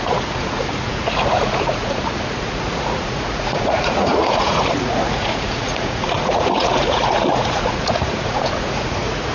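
Water splashing and sloshing in short irregular spells, with a few light knocks; the spells are strongest about four and seven seconds in.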